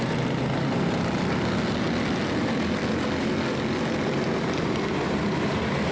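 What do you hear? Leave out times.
Several quarter midget race cars' small single-cylinder engines running together in a steady drone.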